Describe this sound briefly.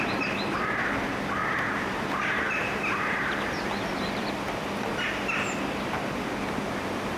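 Eurasian bullfinch singing.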